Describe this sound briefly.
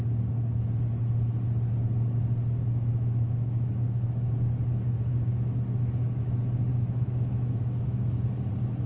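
Steady low drone of a car cabin at highway speed, engine and tyre noise on a wet road, with a few faint clicks.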